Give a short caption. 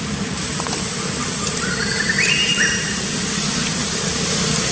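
A steady low engine hum from a running motor, unchanging throughout.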